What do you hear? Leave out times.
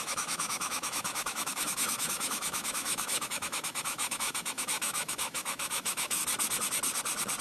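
Blue marker scribbling quickly back and forth on lined notebook paper, colouring in a letter.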